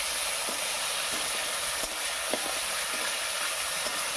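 Prawns coated in turmeric and salt sizzling in hot mustard oil in a karahi, a steady frying hiss, with a few light strokes of a metal spatula stirring them.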